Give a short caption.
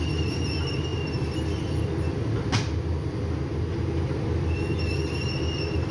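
Automated tafton bread-baking machinery running with a steady low rumble.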